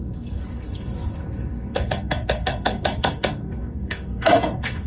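Pomegranate juice poured from a measuring cup into a punch bowl of ice and frozen fruit, followed by a run of quick light clinks, about six a second, and one sharper knock near the end.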